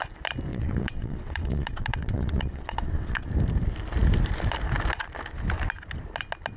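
Mountain bike riding down a dirt forest trail: a low, uneven rumble of tyres over the ground, with frequent sharp clicks and rattles from the bike as it bounces over the surface.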